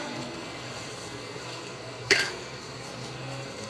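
Masala and chicken sizzling gently in an aluminium pressure cooker, with one sharp clink of the metal spoon against the pot a little past two seconds in.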